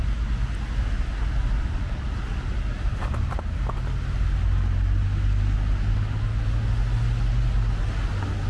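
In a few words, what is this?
rain and traffic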